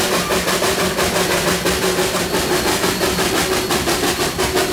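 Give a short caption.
Steam whistle of a 0-4-0 vertical-boiler tank locomotive.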